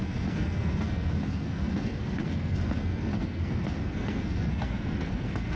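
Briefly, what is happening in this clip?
A heritage train running on the line.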